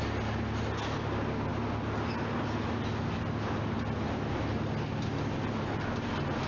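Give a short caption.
Detachable gondola lift station machinery running as the cabin rolls through the station: a loud, steady mechanical hum and rumble with several low steady tones and a few light clicks, heard from inside the cabin.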